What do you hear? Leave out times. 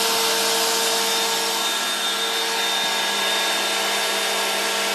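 CNC router's trim-router spindle running at speed while its bit cuts a shallow groove, about 3 mm deep, in PVC lumber: a steady high whine over the rasp of the cut.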